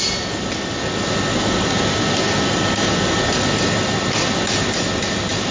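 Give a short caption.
Metal spatulas scraping and tapping on the frozen steel plate of a rolled-ice-cream machine as the ice cream is pushed into rolls, in several runs of rapid clicks. A steady machine hum runs underneath.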